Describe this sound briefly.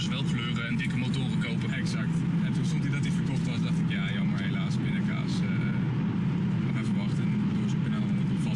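Steady in-cabin road and engine drone of a Volvo C30 T5 with its five-cylinder petrol engine, cruising at road speed.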